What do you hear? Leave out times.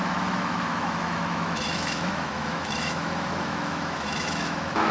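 Engine of the crane or boom lift running steadily, with four short metallic clinks of steel parts being fitted.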